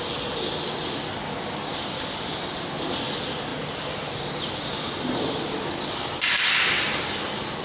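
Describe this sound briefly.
Outdoor ambience with birds chirping steadily.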